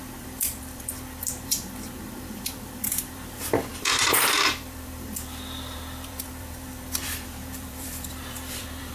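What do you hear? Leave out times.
Small clicks and taps of hands working on an opened plastic 8-track tape cartridge and its tape.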